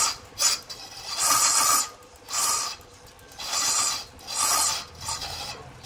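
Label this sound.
hand tool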